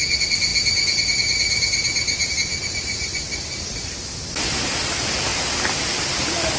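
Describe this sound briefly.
Steady rushing of falling water.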